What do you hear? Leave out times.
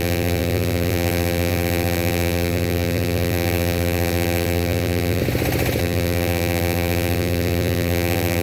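An engine running steadily with an unchanging low hum, under a constant hiss.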